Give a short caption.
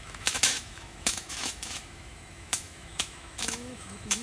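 Steel pipes knocking and clinking against a scrap-steel frame as they are handled.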